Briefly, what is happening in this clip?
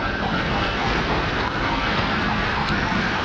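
Ambulance siren yelping.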